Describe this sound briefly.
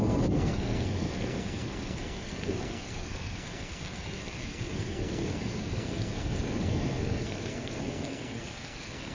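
Thunder rumbling during a rainstorm.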